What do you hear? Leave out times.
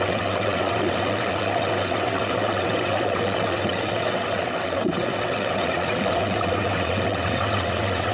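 Creek water rushing over rocks and through a sluice box, over a steady low hum.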